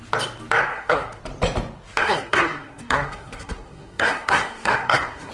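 Knife chopping fresh parsley on a wooden chopping board: a steady run of knocks of the blade on the wood, about two to three a second, with a short break about three and a half seconds in.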